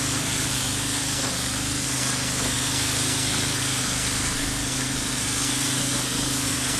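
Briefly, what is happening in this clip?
Takoyaki batter sizzling in a steady hiss as it is dispensed into the hot takoyaki griddle, over a steady low hum.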